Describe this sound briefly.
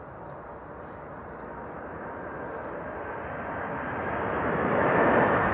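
Jet airliners on final approach passing low overhead, one after another.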